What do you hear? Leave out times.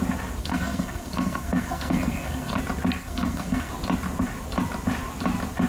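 Low-temperature-difference Stirling engine running on ice.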